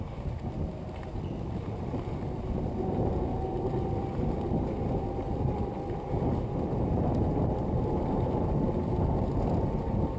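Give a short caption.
Wind rushing over a handlebar-mounted microphone, with bicycle tyres rolling on the trail, as the bike rides along.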